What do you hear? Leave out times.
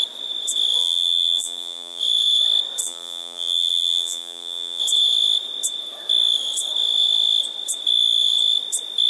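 Cricket chirping.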